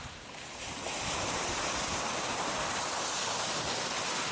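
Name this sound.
ocean waves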